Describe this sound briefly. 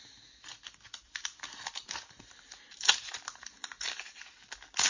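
A trading card pack wrapper being torn open and crinkled.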